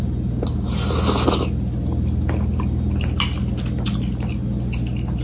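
A person eating soup from a spoon: a short slurp from the spoon about half a second in, then quiet chewing of soft pasta, with a few light clinks of a metal spoon against a ceramic bowl later on. A steady low hum sits underneath.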